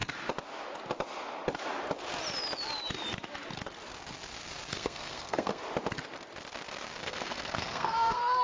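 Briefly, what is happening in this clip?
Fireworks display: a dense, continuous run of bangs and crackles from aerial bursts, with a few descending whistles.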